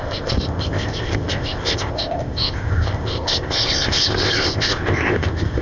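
A colony of zebra finches calling together: many short, high, nasal chirps overlapping without pause. There is one sharp knock about half a second in.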